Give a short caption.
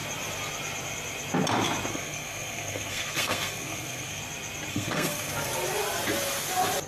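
Utensils knocking on a tawa, three sharp knocks with a few small clicks after, as a metal spatula is worked under and on a cooking paratha, over a faint steady hiss.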